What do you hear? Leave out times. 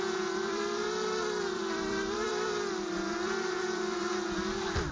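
Mini FPV drone's electric motors and propellers whining steadily with a gently wavering pitch as it flies low over the ground.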